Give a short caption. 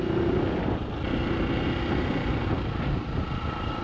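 Dirt bike engine revving up and down in short blips as the bike is ridden over a rough trail.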